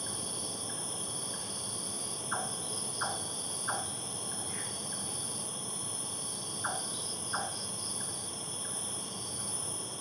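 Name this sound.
cricket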